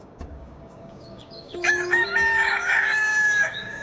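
A rooster crowing once, a call about two seconds long that begins a little under two seconds in, after a quiet start.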